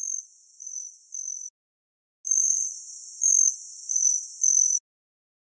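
Ruby-throated hummingbird calls: thin, very high squeaky chirps in two short runs, the notes coming roughly every half second over a faint high buzz. Each run stops abruptly.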